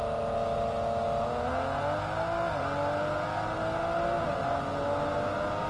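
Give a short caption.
Sports car engine in a highway roll race: a steady cruising note that creeps slowly up in pitch.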